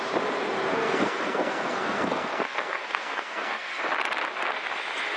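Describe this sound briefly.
Boeing 777-9 jet airliner's GE9X turbofan engines in flight.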